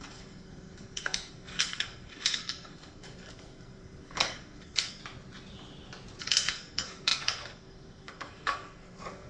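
Irregular metallic clinks and rattles of a motorcycle drive chain being worked off its front sprocket by hand, some clinks sharper than others.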